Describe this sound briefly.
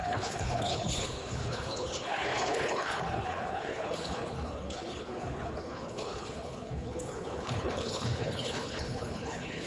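Live sound of an indoor basketball game: the ball bouncing on the court as players dribble, with players' voices calling out and echoing around the hall.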